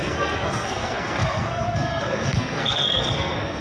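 Sharp volleyball impacts echoing in a gym hall: one about two and a half seconds in and another near the end, over players' chatter. A brief high tone sounds around three seconds.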